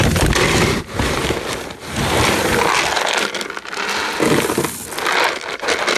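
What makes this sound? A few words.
feed pellets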